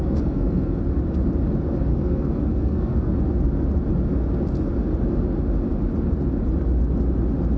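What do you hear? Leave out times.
Steady low rumble of a car's engine and tyres on the road, heard from inside the cabin while driving at speed, with a couple of brief faint clicks.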